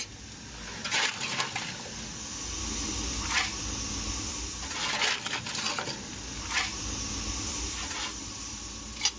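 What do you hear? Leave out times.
Scattered metallic clanks and knocks around a narrow-gauge steam locomotive, over a faint steady hiss of steam.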